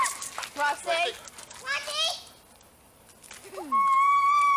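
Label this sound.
whistle ball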